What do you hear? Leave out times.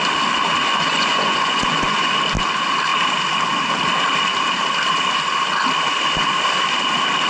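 Steady wash of sea water and surf around shoreline rocks.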